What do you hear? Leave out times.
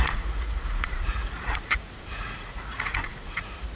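Rhythmic swishing of snow under a person moving across a snowy slope.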